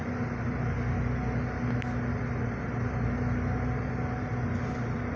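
Cabin noise of a double-decker bus under way, heard from the upper deck: the engine drones steadily with a low hum. Two sharp clicks cut through, about one and a half seconds in and near the end.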